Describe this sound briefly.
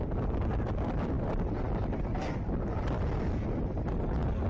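Loud wind rumble buffeting the microphone over the noise of a car coming down a ferry's steel loading ramp.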